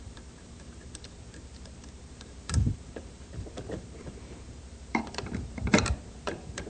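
Screwdriver working the V-clamp that holds the brass pump to the electric motor of a Shoo-fly misting unit: faint ticks of the tool, a short knock about two seconds in, and a cluster of metal clicks and knocks near the end as the clamp and pump are handled, loosening the pump for removal.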